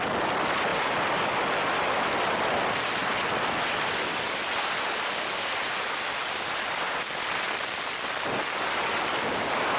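Loud, steady rush of wind over the microphone of a camera worn by a ski jumper, as the jumper speeds down the inrun and flies off a large ski-jumping hill.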